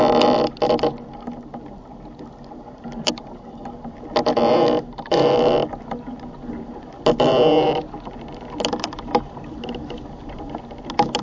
Tree in a wind. The recording is in two parts: the first his made with usual microphones, the second - with contact mics. It shows what processes and tensions happen in the tree